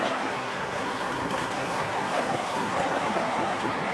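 Steady wind and choppy open water lapping, an even rushing noise with no distinct events.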